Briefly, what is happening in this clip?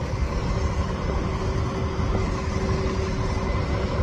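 Rail train running through a station with a steady rumble.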